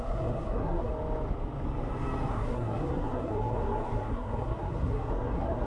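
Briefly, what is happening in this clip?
Honda X-ADV's 745 cc parallel-twin engine running steadily at road speed, with heavy wind noise.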